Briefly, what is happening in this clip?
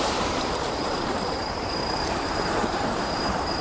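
Waves washing onto a pebble beach in a steady wash, with a constant high-pitched insect trill and a few faint crackles from a charcoal grill.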